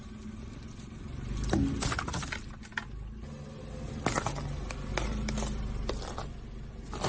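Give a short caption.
A car tyre rolls slowly over objects on concrete, over the steady low rumble of the car.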